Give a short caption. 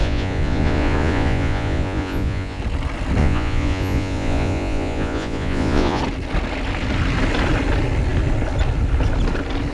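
Mountain bike riding down a trail: wind rumbling on the camera microphone and tyres rolling over dirt and stones, with frequent knocks and rattles from the bike over bumps.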